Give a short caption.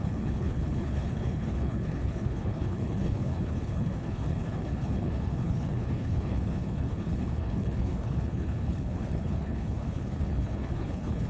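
Helicopter in flight heard from inside the cabin: a loud, steady engine and rotor rumble with a faint, steady whine over it.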